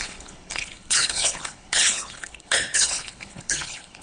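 A metal spoon scraping and clinking around a stainless steel bowl as it mixes chicken pieces through a wet egg-and-cornflour marinade, in short uneven strokes about twice a second.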